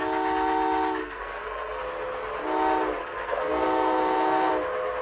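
Train whistle sounding a chord, blown three times: long, short, then long, over the steady rumble of a moving train.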